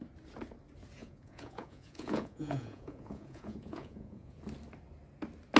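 Plastic clicks and knocks as a wheel is pushed onto the plastic frame of an electric pressure washer, ending in one sharp snap near the end as it goes into place.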